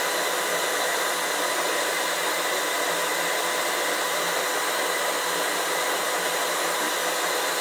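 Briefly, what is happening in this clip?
LPKF Protomat S62 PCB milling machine milling a copper-clad board: a high-speed spindle and dust extraction running steadily, an even hiss with several steady whining tones.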